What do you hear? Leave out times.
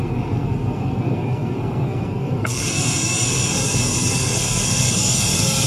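A small ultrasonic cleaner running with its liquid-circulation pump: a steady mechanical hum and hiss with several steady tones.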